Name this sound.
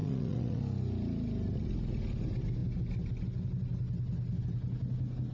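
ATV engine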